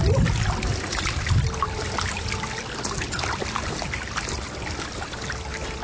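Small splashes and trickling of shallow muddy water as hands grope in it to grab stranded catfish, with a few louder low bumps in the first two seconds.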